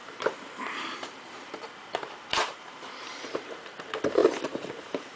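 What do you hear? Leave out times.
Clear plastic shrink-wrap crinkling and a cardboard trading-card box being handled and opened, with irregular crackles, rubs and light knocks.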